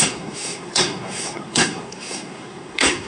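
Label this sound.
circuit breaker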